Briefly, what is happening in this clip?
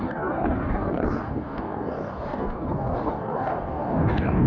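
Ocean water rushing and splashing around a board-mounted GoPro as a bodyboard rides breaking waves, with wind buffeting the microphone.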